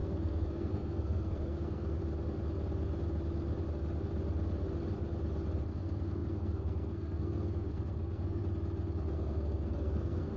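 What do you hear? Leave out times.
The supercharged, methanol-fuelled 430 ci big-block V8 of the Hudson Terraplane land-speed car running steadily at idle, with a few brief louder moments.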